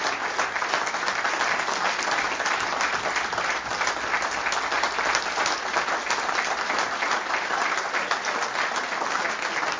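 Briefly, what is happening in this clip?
Sustained applause from a large audience, many people clapping steadily without a break.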